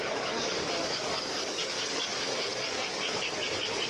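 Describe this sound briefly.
American Flyer S-gauge model trains running on the layout: a steady motor and wheel rumble.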